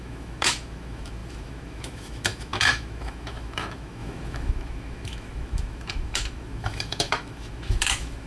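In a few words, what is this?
handling clicks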